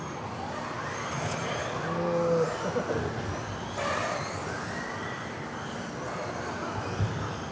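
Several electric radio-controlled off-road racing cars lapping a track, their motors whining up and down in pitch as they speed up and slow down, with tyre noise echoing around the hall.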